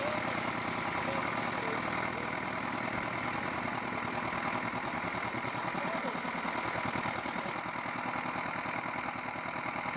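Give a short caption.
Engine of a water pump running steadily, with a fast even firing beat.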